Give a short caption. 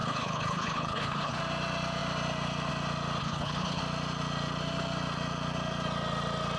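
BCS 850 walk-behind tractor's engine running steadily while it drives a Berta rotary plow through hard, new sod, with a steady whine over the engine note.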